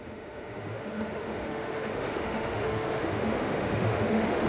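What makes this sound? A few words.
sea noise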